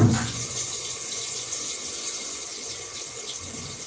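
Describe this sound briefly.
Tap water running steadily into a steel bowl while raw chicken pieces are washed by hand.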